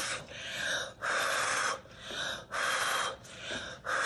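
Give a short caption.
A person blowing on wet acrylic pour paint with pursed lips, about eight short breathy puffs of air with brief pauses between them.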